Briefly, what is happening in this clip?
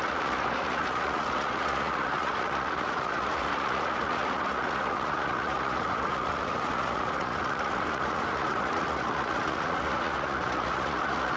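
DN ice boat sailing at speed over the ice, heard from on board: a loud, steady, unbroken rushing noise of the runners on the ice and the moving air.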